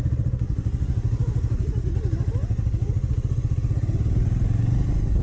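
Motorcycle engine running as the bike rides slowly along, a steady rapid pulsing that grows a little louder near the end.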